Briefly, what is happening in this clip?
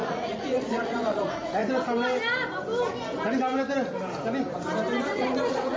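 Crowd chatter: several people talking at once, men's and women's voices overlapping.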